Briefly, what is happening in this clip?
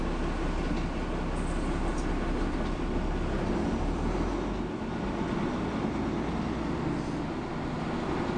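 Fiat 418 AC bus's diesel engine and drivetrain running under way, heard from inside the cabin, with road noise.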